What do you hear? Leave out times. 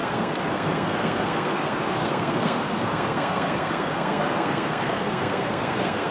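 Shallow river flowing over and around boulders: a steady, even rush of water.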